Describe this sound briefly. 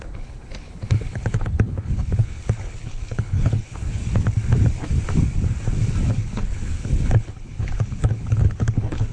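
Mountain bike riding fast down rocky forest singletrack: tyres rumbling over dirt and stones, with frequent rattles and knocks from the bike and wind buffeting the microphone.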